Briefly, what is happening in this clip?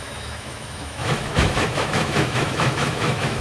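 Varnish being mixed in a cut-open plastic jug.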